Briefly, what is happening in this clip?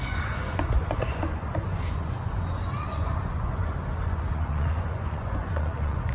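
Outdoor ambience.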